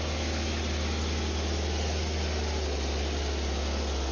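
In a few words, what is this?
tractor engine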